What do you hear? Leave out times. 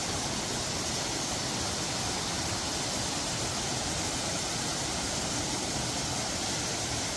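Waterfall on the Töss river, water pouring steadily over a wide weir into a pool: an even, unbroken rushing of falling water.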